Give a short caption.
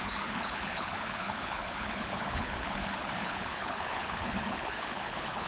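A rocky forest stream flowing, a steady rushing of water over stones.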